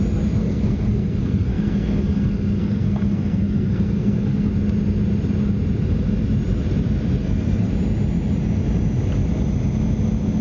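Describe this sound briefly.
Cabin noise of a Boeing 737 jet airliner on approach: a steady rumble of engine and airflow with a constant low hum, heard inside the cabin beside the engine.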